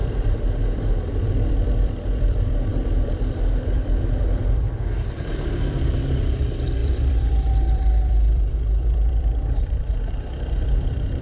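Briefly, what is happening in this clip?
Racing kart engine heard from on board, running hard through a lap. Its pitch climbs on the straights and falls away into the corners, over and over.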